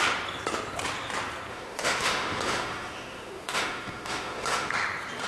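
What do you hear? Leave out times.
Badminton rally.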